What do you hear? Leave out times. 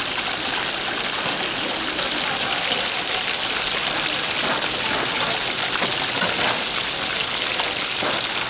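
Chicken deep-frying in hot oil: a steady, dense sizzle and crackle.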